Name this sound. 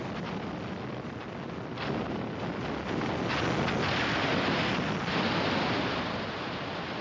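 wind noise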